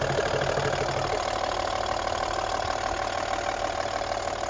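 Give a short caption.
Audi A6 2.5 TDI V6 turbodiesel engine idling steadily.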